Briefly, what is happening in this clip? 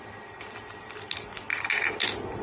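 Light plastic rings clicking and clattering as a white cockatoo handles them with its beak and drops them onto the pegs of a ring-stacking toy, in three short bursts of clicks.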